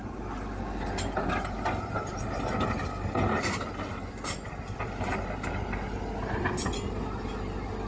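Tata Hitachi Zaxis 120H excavator's diesel engine running steadily while its bucket digs rocky murrum, with repeated knocks and clatter of stones against the bucket.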